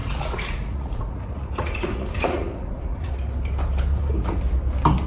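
Clinks and clicks of tableware and a serving spoon in a metal pot of mussels, a few scattered strikes over a steady low hum.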